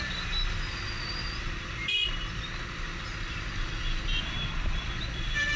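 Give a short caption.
Benelli TNT 600i's inline-four engine running at low speed in heavy city traffic, a steady low rumble. Other vehicles' horns toot briefly several times.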